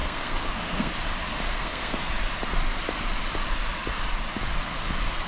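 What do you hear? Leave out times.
Steady rush of falling water, with a walker's soft, uneven footsteps and small ticks on the trail throughout.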